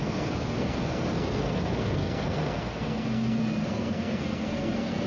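Steady rumble of vehicle engines and street traffic with no revving; a steady hum comes in about two and a half seconds in.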